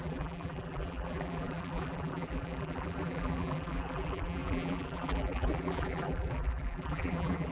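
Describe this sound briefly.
Wind rushing and buffeting over the microphone of a camera worn by a skier going fast downhill, with the skis scraping over the snow. The rush swells and eases as the skier turns and changes speed.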